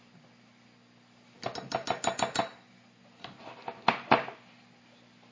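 Light clinks of metal measuring spoons and a glass measuring cup being handled: a quick run of about eight taps about one and a half seconds in, then a few more about a second later.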